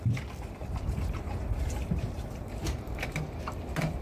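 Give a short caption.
Empty plastic water jerrycans being handled, with scattered clicks and a few dull knocks.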